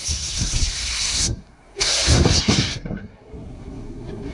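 Compressed-air paint spray gun hissing in two bursts, the first about a second and a half long, the second about a second, as the trigger is pulled and released.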